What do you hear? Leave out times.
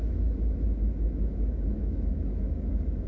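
A car driving along a road, heard from inside the cabin: a steady low rumble of engine and tyres.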